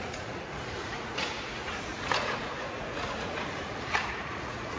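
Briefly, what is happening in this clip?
Ice hockey play heard in an echoing arena.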